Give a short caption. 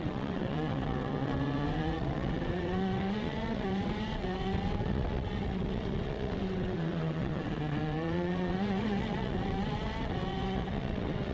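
Shifter kart's two-stroke engine at racing speed, heard from onboard.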